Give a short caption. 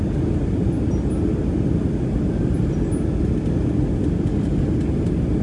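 Steady low rumble of cabin noise inside a Boeing 737-700 in flight: its CFM56-7B turbofan engines and the airflow over the fuselage, heard from a window seat.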